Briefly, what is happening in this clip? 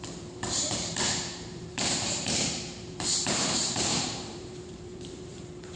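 Boxing gloves smacking into focus mitts in fast punch combinations.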